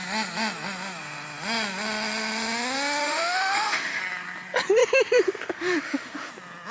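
Remote-control car's motor revving, its pitch wavering and then climbing steadily for a couple of seconds. About four and a half seconds in there is a sharp knock, followed by quick, uneven bursts of revving that die away.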